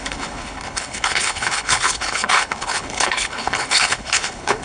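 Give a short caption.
Hands handling and tearing a sheet of patterned scrapbook paper: an irregular run of short rustles and rips of paper against a cutting mat.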